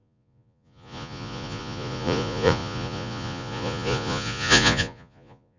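Mechanical clicks and clatter of a firearm being handled on the bench over low, steady noise. The sharpest clicks come about two and a half seconds in and in a quick cluster about four and a half seconds in.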